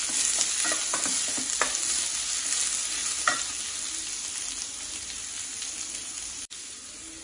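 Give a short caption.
Sliced onions, green chilli and curry leaves sizzling in hot groundnut oil in a stainless steel kadai, with a few scrapes from a wooden spatula stirring them.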